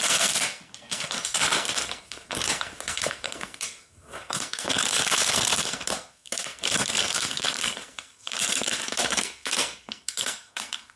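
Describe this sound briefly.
Packaging crinkling and rustling inside a cardboard box in irregular bursts with short pauses, as a border collie noses through the contents and a hand rummages inside.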